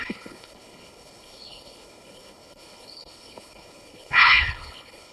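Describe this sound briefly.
Fisher (fisher cat) screaming.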